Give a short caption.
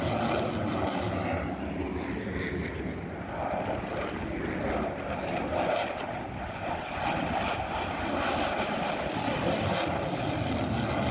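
Boeing EA-18G Growler jets taking off, their twin General Electric F414 turbofan engines at takeoff power.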